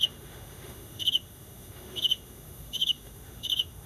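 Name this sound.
animal call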